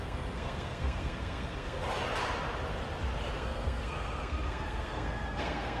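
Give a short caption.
Steady background noise of a large, busy exhibition hall: a low rumble under indistinct murmuring voices.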